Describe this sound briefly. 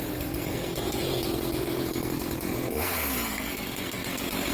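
Stock Husqvarna 3120XP big-bore two-stroke chainsaw bucking a large log.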